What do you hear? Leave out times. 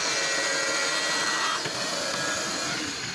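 Straight seam grinding machine grinding the welded seam of a steel sink sheet.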